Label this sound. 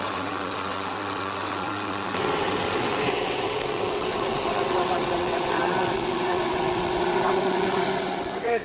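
engine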